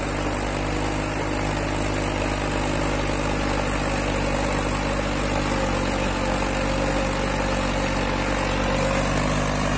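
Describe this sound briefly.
Massey Ferguson 241 DynaTrack tractor's three-cylinder diesel engine running steadily under load while pulling a tillage implement, growing slowly louder as it comes closer.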